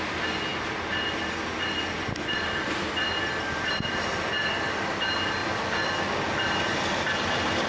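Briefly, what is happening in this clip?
Freight train rolling past at yard speed, wheels rumbling and clacking over the rails, with a steady high-pitched wheel squeal through the first two-thirds.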